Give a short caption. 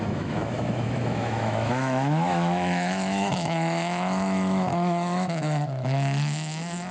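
Rally car driven hard on a gravel stage, its engine revving with the pitch rising and falling repeatedly as the driver works the throttle and gears through the corners.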